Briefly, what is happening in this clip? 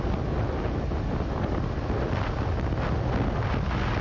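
Heavy wind rushing over the microphone of a moving motorcycle, with the 2015 Yamaha FZ6R's inline-four engine running steadily underneath.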